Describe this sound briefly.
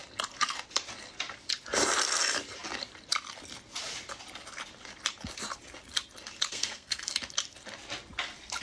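Close-miked eating of seafood: repeated bites and wet chewing, many short mouth clicks, with a few louder, hissier patches spread through.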